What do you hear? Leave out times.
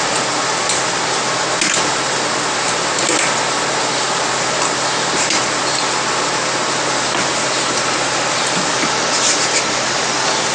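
Scattered short throat noises, swallows and small vocal sounds from a man drinking mustard, about ten brief ones spread through, over a steady hiss.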